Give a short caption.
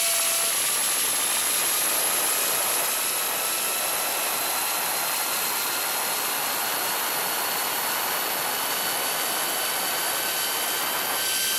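Zip line trolley running fast along the steel cable.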